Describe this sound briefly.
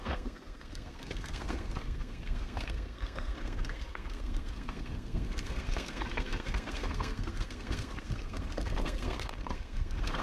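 Enduro mountain bike descending a rocky dirt trail: tyres crunching and skidding over loose stones, the bike rattling over bumps, with heavy wind buffeting on the camera's microphone.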